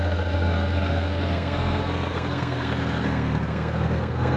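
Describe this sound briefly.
Sonalika DI-50 RX tractor's diesel engine running steadily under load as it pulls a rotary tiller through the soil.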